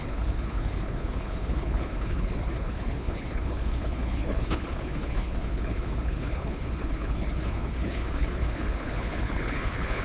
Jiangxia Rd., Su’ao Township - Traffic noise
Rainy Day, The sound from the vehicle, Cement plant across the road noise, Zoom H4n+ Soundman OKM II